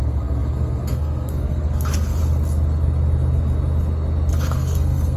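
A few soft, brief rustling shakes of dry mixed spices sprinkled from a small container over chicken strips in a casserole dish, over a steady low hum.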